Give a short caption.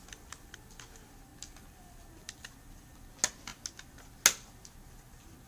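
Scattered light clicking of small buttons and keys being pressed, irregular and overlapping.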